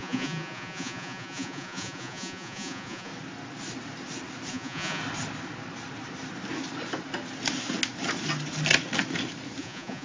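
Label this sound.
pen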